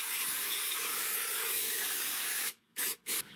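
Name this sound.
hand file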